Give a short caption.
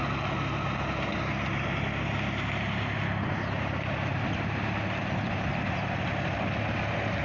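John Deere 5310 tractor's three-cylinder diesel engine running steadily under load while its rotavator churns through flooded paddy mud.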